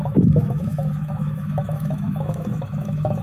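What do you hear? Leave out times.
Water in a fish tank heard through a submerged phone's microphone.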